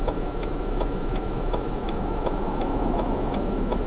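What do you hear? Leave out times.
A car's flasher relay ticking steadily inside the cabin.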